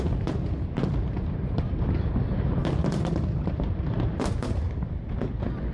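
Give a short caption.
Fireworks display.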